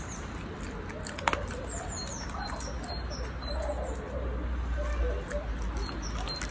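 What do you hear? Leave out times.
A Keeshond puppy chewing a crispy chicken foot, with scattered sharp crunches of bone. Birds chirp and twitter in the background, with rows of short high notes repeated several times.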